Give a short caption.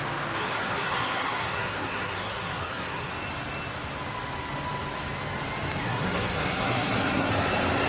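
Zürich Tram 2000 running along street tracks.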